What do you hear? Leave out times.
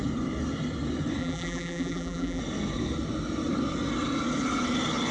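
LNER N7 class 0-6-2 tank steam locomotive No. 69621 hissing steam as it moves slowly.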